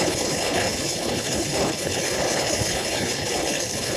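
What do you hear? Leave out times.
Brazing torch flame burning with a steady rushing hiss as it heats a copper refrigerant line joint during brazing.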